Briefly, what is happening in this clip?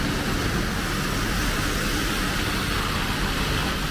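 Steady city street traffic in the rain: vehicle engines running with a constant hiss over a low rumble.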